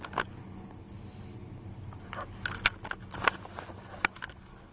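Irregular crunching and knocking of skis and boots working through snow, a dozen or so sharp crunches at uneven intervals over a low steady rumble.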